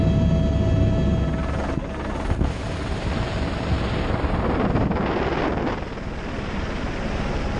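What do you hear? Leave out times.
Helicopter engine and rotor heard from inside the cabin: a steady whine with several held tones over a low rumble.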